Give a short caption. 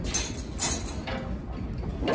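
A few light, separate metallic clicks and taps from a pair of locking pliers (vise grips) being handled and adjusted.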